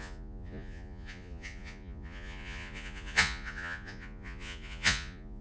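Long-nosed gas utility lighter clicked twice to light an incense stick: two sharp clicks about a second and a half apart, among lighter ticks and rustles of handling.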